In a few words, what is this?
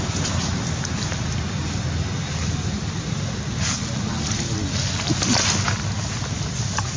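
wind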